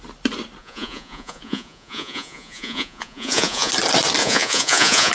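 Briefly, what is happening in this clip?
Crinkling of a plastic snack bag and crunching of dry, crisp treccine (braided fennel-seed taralli) being eaten.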